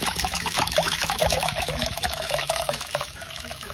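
Milk pouring from a plastic bottle into a metal pot, a steady stream splashing into the milk already in the pot, growing quieter in the last second.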